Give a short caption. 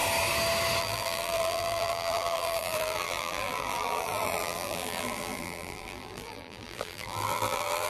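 Handheld electric paint spray gun spraying paint onto a steel gate panel.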